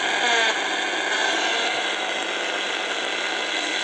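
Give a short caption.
Portable radio receiver on long wave reproducing the signal of a Christmas-garland LED's built-in controller chip, which is acting as a weak radio transmitter: a loud, steady hiss with meowing tones that now and then glide up and down.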